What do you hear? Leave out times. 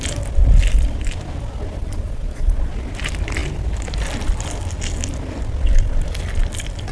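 Hand mixing rice with dal and fried chili chips on a steel plate, heard close up.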